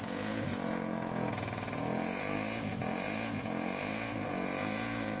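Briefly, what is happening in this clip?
Several small racing motorcycle engines revving at a drag-strip start line.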